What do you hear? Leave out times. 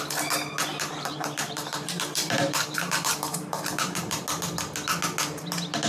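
Plastic bowl tapping and scraping against the rim of a plastic blender jar as moist corn flakes are tipped in: many quick, irregular light clicks and knocks over a faint steady hum.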